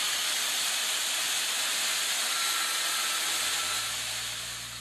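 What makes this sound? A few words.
angle grinder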